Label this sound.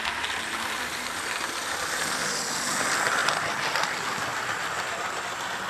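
model train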